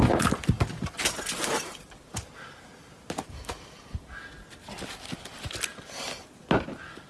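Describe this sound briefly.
Long-handled splitting axe striking firewood rounds.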